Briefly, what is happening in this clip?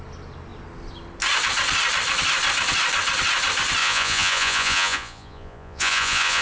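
Four-cylinder motorcycle engine turned over on its electric starter in three cranking bursts.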